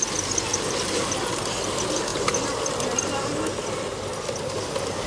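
LGB G-scale garden-railway train rolling along the track, its wheels clicking and squeaking on the rails, with many faint high chirps.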